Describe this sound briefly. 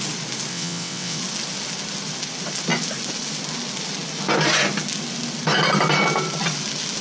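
Fried rice sizzling steadily on the steel top of a Blackstone flat-top griddle, with a few sharp knocks.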